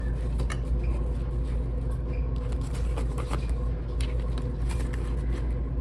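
Paper banknotes being handled: light rustles and scattered small clicks as bills are picked up and moved, over a steady low background hum.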